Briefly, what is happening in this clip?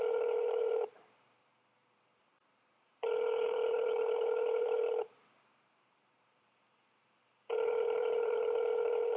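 Telephone ringback tone heard by the caller through a mobile phone's earpiece.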